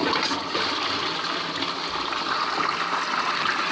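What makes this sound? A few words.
toilet flush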